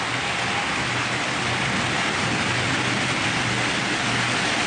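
OO gauge model trains running on the layout: a steady rushing of wheels on the rails that grows slowly louder.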